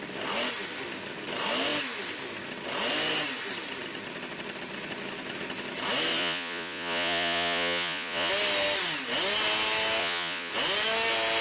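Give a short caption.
Yankee B30 model-car petrol engine, fitted with a new 2CM ignition. It fires in two short bursts that die out.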